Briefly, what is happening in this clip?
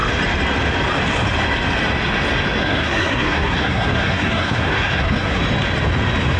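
Freight train of tank cars rolling past: steady steel-wheel and rail noise with clickety-clack from the wheels crossing rail joints, and a thin high squeal from the running gear.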